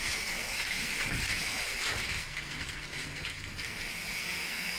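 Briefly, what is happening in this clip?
Steady hiss of dental surgical suction.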